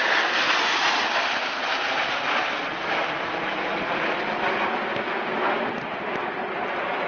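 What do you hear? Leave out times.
Jet noise from a Blue Angels F/A-18 Hornet's twin turbofan engines as the jet passes low with its landing gear down.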